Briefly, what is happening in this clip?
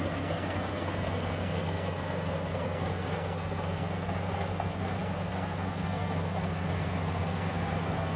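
Crown Sumo rice combine harvester running steadily while cutting rice, its engine and machinery giving a constant deep hum.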